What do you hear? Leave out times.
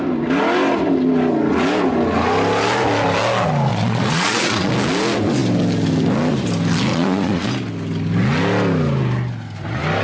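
Formula offroad buggy's engine revving hard with its pitch sweeping up and down over and over as the throttle is worked on a steep dirt climb.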